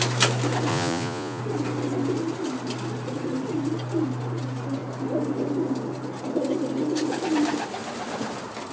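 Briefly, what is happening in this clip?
Many racing pigeons cooing at once in a wooden loft, a continuous overlapping warble, with scattered sharp clicks.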